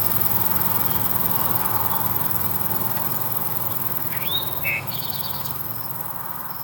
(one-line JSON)
{"title": "Markey Township, MI, USA - Houghton Lake Field Crickets", "date": "2014-07-18 17:05:00", "description": "Hot summer afternoon beside on a country road near Houghton Lake, Michigan. A few variety of what I call field crickets arise from the surrounding fields, joining a couple of singing birds further into the woods. A tiny bit of road noise from about 3/4 of a mile away, otherwise calm day and little interference. Just one take from a Tascam Dr-07, only edits are fade in/out and gain increase.", "latitude": "44.40", "longitude": "-84.72", "altitude": "350", "timezone": "America/Detroit"}